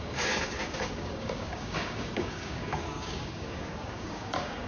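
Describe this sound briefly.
Thin metal skewers clattering and clicking as they are handled.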